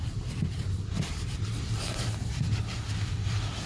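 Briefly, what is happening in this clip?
A few light knocks and taps, about five in all, over a steady low hum: the handling noise of a phone and a work light being moved about in a car's footwell.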